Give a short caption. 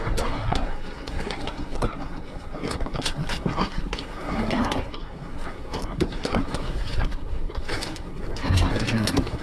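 A small sailboat in a gale: wind buffeting the microphone and rough seas rushing and breaking around the hull, with knocks and clatter as the boat pitches.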